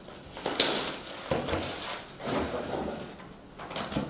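Cellophane shrink-wrap rustling and crinkling as it is peeled off a trading-card hobby box, with a sharp rustle about a second in, then the cardboard lid being flipped open.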